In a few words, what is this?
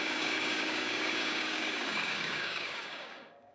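food chopper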